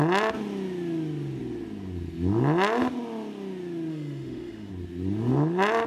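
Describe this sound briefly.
Holden Commodore with an aftermarket exhaust idling.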